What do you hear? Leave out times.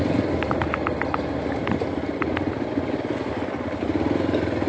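Hero Xpulse 200 4V's single-cylinder engine running steadily at low trail speed, with frequent short clicks and knocks over it.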